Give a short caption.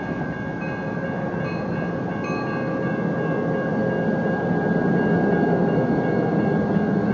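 EMD GP39-2 diesel locomotive, its 12-cylinder turbocharged engine running as it rolls slowly toward and past close by.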